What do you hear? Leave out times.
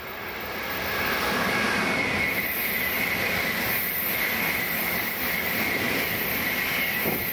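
Tokaido Shinkansen high-speed train passing at speed.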